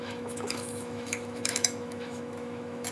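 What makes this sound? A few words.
knife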